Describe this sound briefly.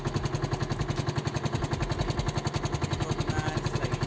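A fishing boat's inboard engine running steadily underway, a fast even thumping.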